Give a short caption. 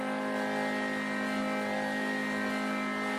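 Charlotte Checkers' 2021–22 arena goal horn sounding one long, steady multi-toned blast that starts sharply.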